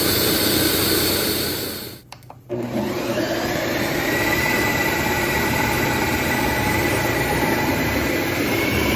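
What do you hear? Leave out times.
Ninja blender running, blending raspberries into sorbet.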